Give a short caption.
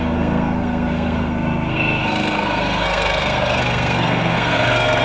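Excavator-mounted vibratory pile hammer driving steel sheet piles into hard ground.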